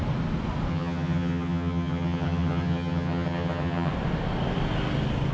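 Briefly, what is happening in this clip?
Steady road noise from riding through dense motorbike traffic on a city street: small engines running and wind buffeting the microphone.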